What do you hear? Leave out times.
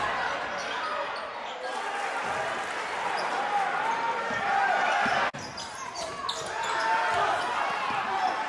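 A basketball bouncing on a gym's hardwood floor, with spectators' voices and shouts echoing around the hall.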